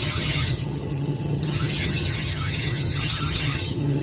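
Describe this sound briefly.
Bench grinder wheel grinding a steel dagger blade made from an old file: a loud high hiss of steel on the stone, broken by about six short gaps as the blade is lifted off and set back on the wheel, over the low hum of the grinder.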